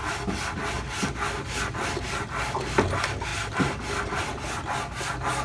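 A few small metal clicks and scrapes as a key is worked in the original steering lock on a 1952 Zündapp motorcycle's headstock, the lock not engaging. Underneath runs a steady rubbing noise with a faint beat about five times a second.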